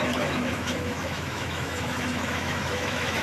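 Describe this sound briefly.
Diesel engine and hydraulics of a SANY crawler excavator working steadily while it loads broken quarry rock into a tipper truck. Several loud spells of rock clattering and scraping as the bucket digs into the pile and dumps stone into the truck's steel body.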